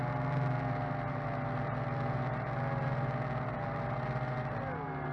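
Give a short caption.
Tarantula X6 quadcopter's motors and propellers whining loudly and close up, several pitches sounding together.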